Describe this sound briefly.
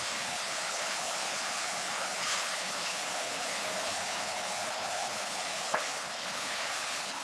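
Iveco truck burning: the fire hisses and rushes steadily.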